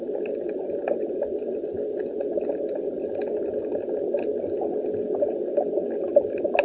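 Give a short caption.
Underwater ambience picked up by a camera submerged in shallow seawater: a steady, muffled water hiss with many faint scattered clicks and crackles.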